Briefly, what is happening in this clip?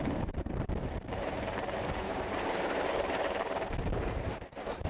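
Helicopter hovering overhead, a loud steady rotor and engine noise, with its downwash buffeting the microphone.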